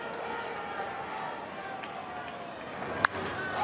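Ballpark crowd murmur, then a single sharp crack of a baseball bat hitting a pitched ball a little over three seconds in, with the crowd noise swelling after it.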